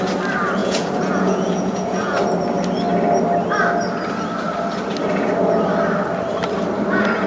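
Outdoor pond-side ambience: a steady murmur with a low hum, and short bird calls coming and going every second or two.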